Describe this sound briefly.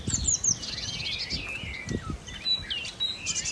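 Songbirds singing: quick sweeping whistles, chirps and fast trills overlapping, with a few dull low thumps underneath.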